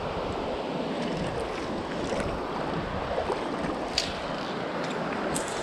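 Steady rush of flowing river water, with wind buffeting the microphone. A couple of faint ticks sound near the end.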